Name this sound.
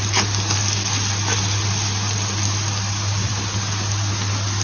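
frying onions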